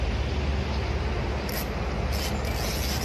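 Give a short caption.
Spinning reel being wound.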